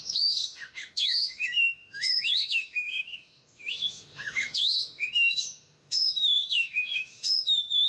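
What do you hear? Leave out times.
Oriental magpie-robin singing loudly and almost without a break: a rapid, varied stream of whistles, chirps and trills, full of imitations of other birds' calls.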